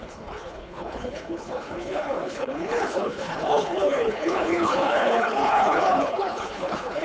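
Several men's voices talking and calling over one another on a football pitch, players and bench staff, getting louder toward the middle.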